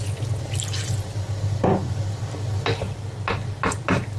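Water poured from a glass into a pan of vegetable curry, a faint splashing hiss, followed by a wooden spatula stirring and knocking against the pan in about seven sharp clicks, the first the loudest.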